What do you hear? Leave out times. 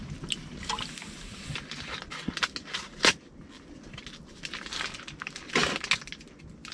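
A plastic food packet crinkling and rustling as it is handled and opened with a knife, with scattered light clicks and knocks.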